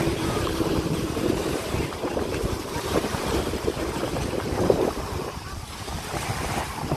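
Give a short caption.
Small waves washing onto a sandy shore, with wind on the microphone.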